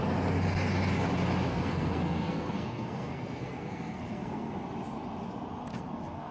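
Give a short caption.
Outdoor street traffic.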